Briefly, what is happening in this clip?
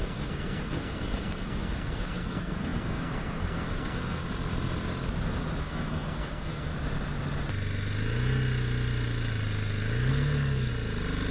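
Motorcycle engine running while riding, heard from the bike over steady wind noise. The engine pitch holds steady through most of the stretch.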